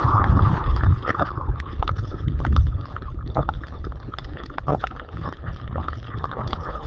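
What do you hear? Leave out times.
Underwater sound picked up by a submerged camera.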